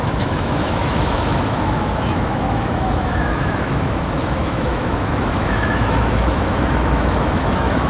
Railbridge Vyton
Railbridge, Vyton, Prague, Field recording
21 February 2011, 16:00